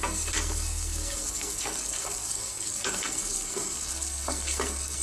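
Spatula stirring and scraping thick hilsa-roe masala in a non-stick kadai over a steady sizzle, with about eight sharp scrapes and taps of the spatula on the pan. The masala is cooking down in oil, with the oil coming out. A low rumble runs under the first second and again near the end.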